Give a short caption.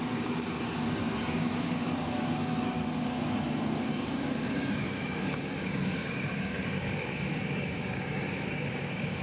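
A Goblin Triumph canister vacuum cleaner from 1945–51 running steadily, its motor humming and air rushing through the hose. The pitch of the airflow slowly dips and rises a couple of times. The old motor is running smoothly after only a cleaning.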